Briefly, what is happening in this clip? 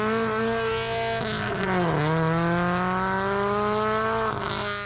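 HKS-turbocharged Toyota 86's flat-four engine revving up and down over and over while doing donuts, over a steady high tyre squeal.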